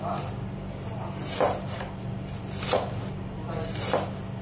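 Large cleaver slicing through an onion and striking a wooden cutting board: three sharp knocks about a second and a quarter apart.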